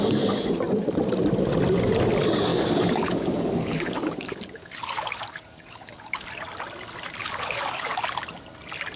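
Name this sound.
water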